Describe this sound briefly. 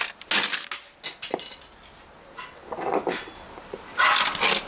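Plastic computer keyboard being broken apart on concrete paving: repeated sharp cracks and plastic clatter, coming in bursts with short pauses between.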